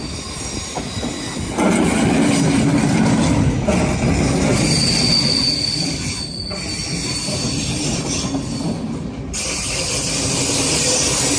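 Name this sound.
train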